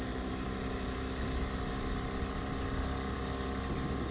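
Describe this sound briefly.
Boat engine running at a steady speed, an even drone that does not change.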